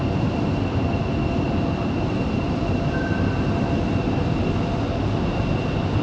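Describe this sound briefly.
Tyne and Wear Metro Class 994 Metrocar running slowly into an underground station, its rumble growing steadily louder as it comes alongside, with a high steady whine throughout.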